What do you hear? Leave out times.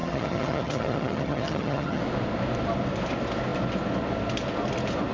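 Keihan limited express electric train running at speed, heard from the driver's cab: a steady rolling rumble with a faint steady whine and scattered light clicks from the wheels on the rails.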